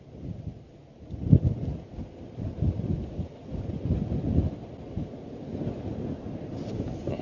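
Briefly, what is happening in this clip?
Wind buffeting the microphone.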